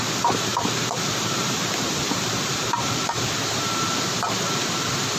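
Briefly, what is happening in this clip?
A wooden spatula stirring shredded rattan shoots in a metal wok, giving irregular clicks and scrapes against the pan, over the steady rush of a nearby waterfall.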